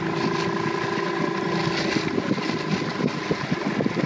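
Small outboard motor running at a steady pitch over wind and water noise. About two seconds in the motor's tone drops away, leaving irregular low thumps and wind buffeting the microphone.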